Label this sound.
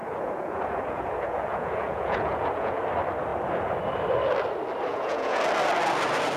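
jet engine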